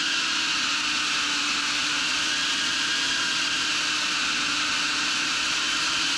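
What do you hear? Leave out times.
Brushless motors and propellers of an HGLRC Veyron 35 CR pusher cinewhoop FPV quadcopter in flight, a steady whine recorded on the drone itself.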